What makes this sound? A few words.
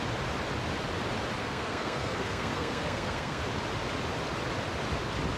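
stream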